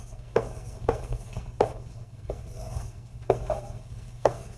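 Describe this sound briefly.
Chalk on a chalkboard: a dozen or so short, sharp strokes and taps, irregularly spaced, as lines and letters are drawn, over a steady low room hum.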